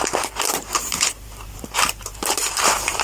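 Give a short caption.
Metallised foil snack bag of sunflower seeds crinkling under the fingers as it is squeezed and handled: a dense, irregular run of crackles.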